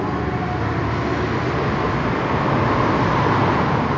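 Steady background rumble with a low hum, swelling a little about three seconds in and easing off again.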